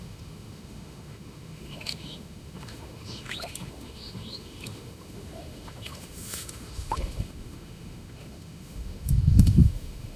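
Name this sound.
water splashing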